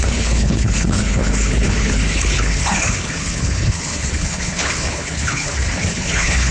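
Dog chewing and crunching a crust of bread, with wet mouth sounds and irregular crunches and clicks.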